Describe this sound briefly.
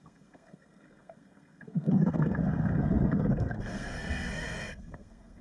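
Scuba diver breathing through a regulator underwater.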